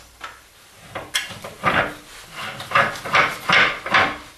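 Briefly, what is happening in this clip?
Record Power DML320 wood lathe running with a mahogany blank spinning, a steady motor hum and whine.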